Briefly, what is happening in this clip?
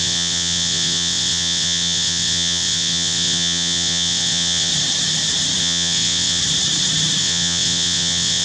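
A loud, steady hiss with a low hum underneath, unchanging throughout.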